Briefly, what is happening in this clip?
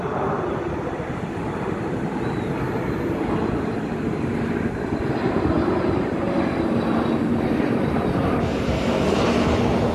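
Boeing 737 jet airliner passing low overhead on approach with its landing gear down, the engine noise growing steadily louder as it nears.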